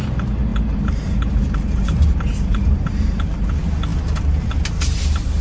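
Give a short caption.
Vehicle driving through town, heard from inside the cab.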